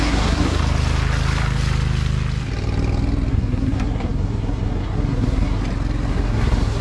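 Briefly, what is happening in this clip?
Argo amphibious ATV engine running steadily under load as it drives through mud and water, on a track held together with a rope repair.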